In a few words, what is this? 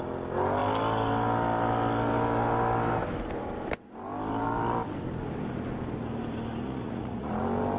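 ATV engine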